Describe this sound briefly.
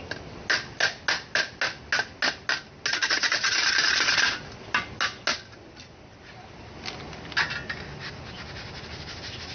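Steel hand trowel scraping over wet cement mix in quick, repeated strokes. The strokes come in several bursts with short pauses between them, some bursts a rapid run of scrapes.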